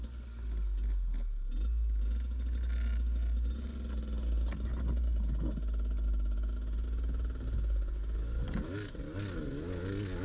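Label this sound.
motorcycle engine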